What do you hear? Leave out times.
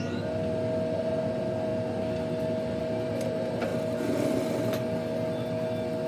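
Juki industrial sewing machine stitching a neckband onto a knit T-shirt.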